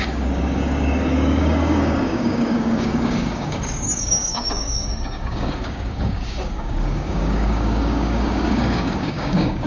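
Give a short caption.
Automated side-loader garbage truck working at the curb: the diesel engine runs steadily while the hydraulic arm grips, lifts, dumps and sets down carts with knocks and clatter, and air brakes hiss now and then.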